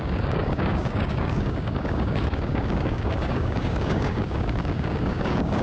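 Wind buffeting the microphone: a loud, steady rumbling rush, heaviest in the low end.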